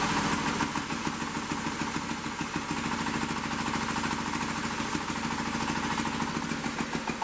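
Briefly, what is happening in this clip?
Sawmill band saw running with its engine drive, a steady mechanical drone with a fast, even pulse, as timber is fed through the blade.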